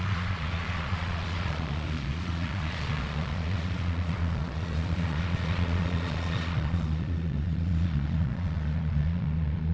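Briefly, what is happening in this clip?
Boeing 737-800's CFM56 jet engines spooling up to take-off power with a rising whine.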